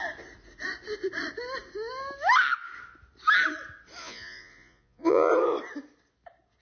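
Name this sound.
human voice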